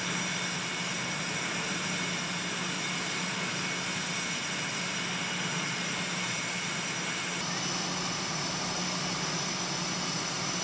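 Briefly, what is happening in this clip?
F/A-18 Hornet jet engines running on the ground.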